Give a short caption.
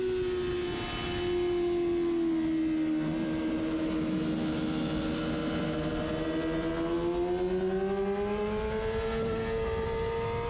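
Kawasaki ZX-6R's inline-four engine running at high revs under way. Its pitch wanders with the throttle.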